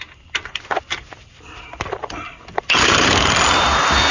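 Cordless impact wrench on a long extension running for about two seconds, starting about three seconds in, as it drives out a wheel-bearing hub bolt on a 2001 Ford F-150; its whine slides down in pitch as it winds down. Before it, light clicks and knocks of the socket and extension being handled.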